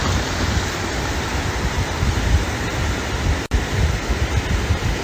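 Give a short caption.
Muddy floodwater rushing steadily down a wadi in spate after heavy rain, with wind buffeting the microphone in low gusts.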